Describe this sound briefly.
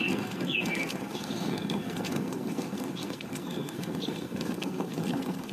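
Plastic toy wagon wheels rolling over asphalt in a steady low rolling noise, with a few clicks.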